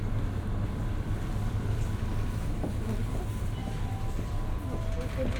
Poznan, Strzeszynska street, Galeria Podolany - shopping mall ambience
(binaural recording) walking around grocery store and the shopping mall. passing by refrigerator, escalators, hairdressers, restaurants, laundry. roland r-07 + luhd PM-01 bins)
16 September 2019, ~13:00